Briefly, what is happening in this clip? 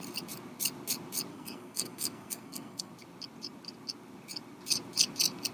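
A thin metal rod lightly tapping and scratching against a glass candle jar.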